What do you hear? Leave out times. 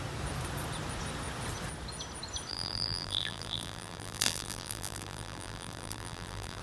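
Outdoor ambience.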